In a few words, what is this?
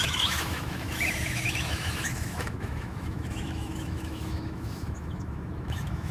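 RC car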